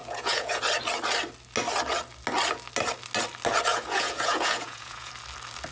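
Garlic butter being scraped out of its container into a hot pan: irregular scraping strokes mixed with sizzling for about five seconds, then a steady low sizzle.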